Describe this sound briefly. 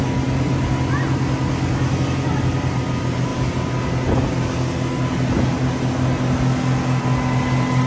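Motorboat engines running steadily at cruising speed, a constant low drone over the rush of water and wake along the hull.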